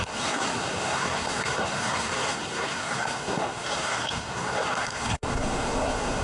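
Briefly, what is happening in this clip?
Steel blade of a small hand hoe scraping and chopping through dry, stony soil in quick, irregular strokes.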